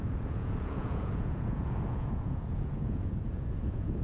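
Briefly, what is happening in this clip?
Motor scooter engine running while riding, its pitch rising and falling with speed, under heavy wind rumble on the microphone.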